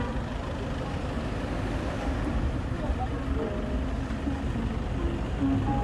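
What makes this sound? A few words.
vehicle engine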